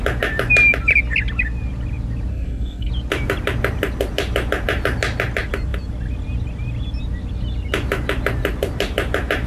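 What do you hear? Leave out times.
Bird sounds.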